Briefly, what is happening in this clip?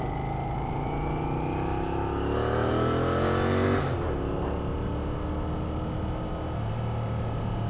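Royal Enfield Continental GT 650's parallel-twin engine accelerating through the gears.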